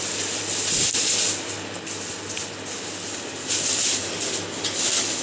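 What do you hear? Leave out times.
Thin plastic carry bag rustling and crinkling in short bursts as it is pulled out and handled.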